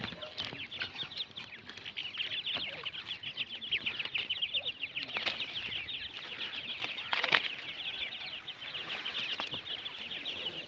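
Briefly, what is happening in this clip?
Grey francolin chicks cheeping almost without pause in rapid, high, thin peeps, with the hen's softer, lower calls now and then. A few sharp ticks come through.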